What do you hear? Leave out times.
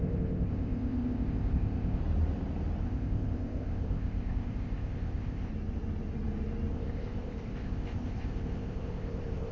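Single-deck diesel bus on the move, heard from on board.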